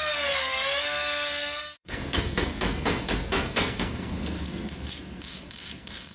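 Small handheld grinder cutting into a van's steel body panel, a steady high whine with a bright hiss of grinding that dips in pitch for a moment as it bites and then recovers. After a break, a MIG welder tack-welding the panel seam gives a run of short, sharp, irregular crackles.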